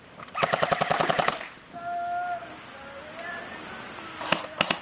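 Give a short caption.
Airsoft rifles firing full-auto.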